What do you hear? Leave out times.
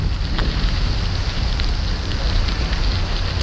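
Wind rumbling on the microphone of a moving camera, over gravel crunching and clicking irregularly under wheels or feet.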